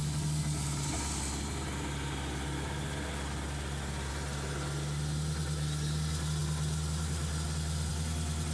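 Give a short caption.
Engine of a small Mitsubishi bus heard from inside the cabin as it drives along a rough dirt road.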